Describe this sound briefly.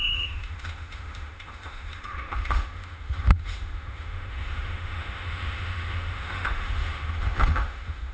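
Downhill mountain bike descending at speed: wind buffets the bike-mounted camera's microphone with a steady low rumble, with tyre noise and frequent sharp knocks and rattles over bumps and ramps, and a few brief high squeals.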